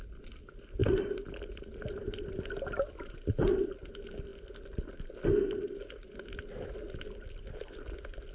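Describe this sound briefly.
Water gurgling and sloshing over a steady low hum.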